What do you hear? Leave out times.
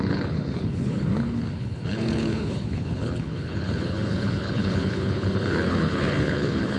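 Many off-road motorcycle engines running at once, idling and revving, their overlapping pitches rising and falling.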